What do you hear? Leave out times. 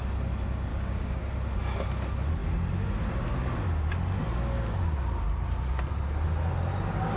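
1979 Porsche 911 SC's air-cooled 3.0-litre flat-six running under way, heard from inside the cabin.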